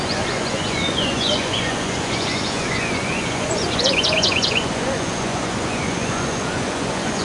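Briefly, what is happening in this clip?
Block-and-ash pyroclastic flow front moving slowly down a river channel: a steady, low rushing noise.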